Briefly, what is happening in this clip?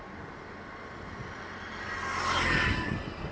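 Highway traffic: a series of vehicles driving past, the engine and road noise swelling and fading with each pass.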